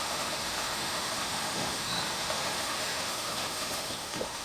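Leafy greens sizzling steadily as they stir-fry in a nonstick wok, with a few light taps and scrapes of the spatula against the pan near the end.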